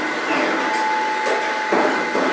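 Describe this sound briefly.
Factory machinery sped up fivefold, with a steady high machine whine. Scattered sharp clicks and knocks and several short noisy surges come through the whine.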